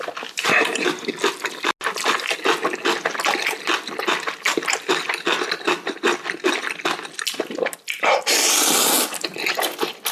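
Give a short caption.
A person eating instant ramen noodles close to the microphone: three long, loud slurps of noodles.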